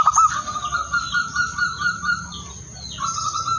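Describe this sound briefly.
Male zebra dove (perkutut) cooing.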